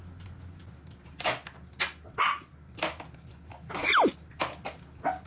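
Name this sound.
dog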